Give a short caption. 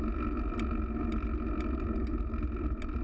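Steady wind and road noise picked up by a camera mounted on a fixed-gear bicycle riding over city pavement, with a heavy low rumble and frequent small rattles and clicks from the bike.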